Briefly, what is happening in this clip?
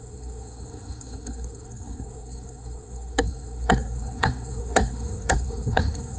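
A wooden baton knocking on the spine of a LionSteel M7 fixed-blade knife, driving it down through a dense log.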